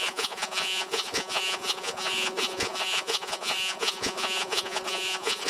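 Ruston Hornsby SPB 3 HP single-cylinder stationary engine running: a rapid, even mechanical clatter with a heavier knock about every second and a half.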